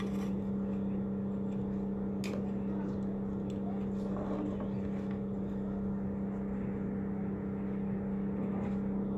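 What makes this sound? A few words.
circuit board handling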